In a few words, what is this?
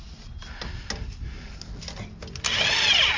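power drill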